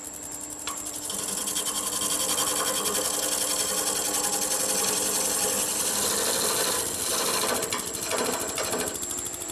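Wood lathe spinning a rough, out-of-round spindle blank at about 600 rpm while a chisel cuts into it, making a fast, even chatter over a steady motor whine. The cutting grows louder about half a second in.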